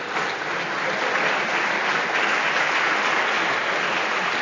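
Audience applauding, a steady clapping that grows a little louder after the first second and then holds.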